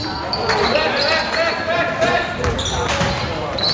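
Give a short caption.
Game sounds of an indoor basketball game on a hardwood court: the ball bouncing repeatedly, short high-pitched squeaks of sneakers, and indistinct shouts from players, all echoing in a large gym.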